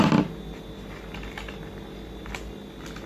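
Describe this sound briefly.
Handling of stiff paper petals and a hot glue gun: light rustles and clicks.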